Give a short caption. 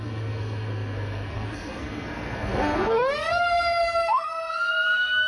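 Fire apparatus engines rumbling steadily.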